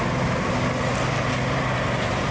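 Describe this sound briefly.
New Holland FR self-propelled forage harvester running and chopping maize: a loud, steady mechanical drone with a whine.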